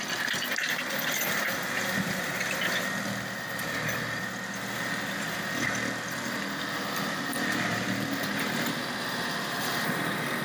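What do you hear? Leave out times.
Tractor-driven Griffith Jungle Buster chain slasher running, its rotor of steel cutting chains turning as it cuts gorse and rushes.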